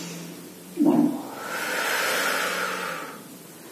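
A woman's long audible exhale lasting about two seconds, a steady hiss of breath, after a short voiced sound about a second in.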